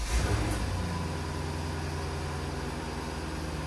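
Corvette C5 Z06's LS6 V8 just after starting: the revs flare briefly in the first second, then settle into a steady idle.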